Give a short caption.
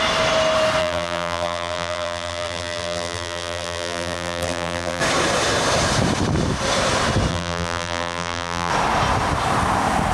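Airbus A320 jet engines on landing approach, passing low overhead: a steady jet roar with whining tones that slowly fall in pitch as the aircraft goes by.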